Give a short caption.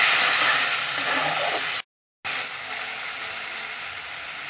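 Sliced onions frying in hot oil in a wok: a steady sizzle with a spatula scraping and clicking against the pan.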